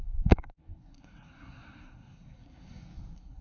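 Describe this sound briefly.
Handling noise.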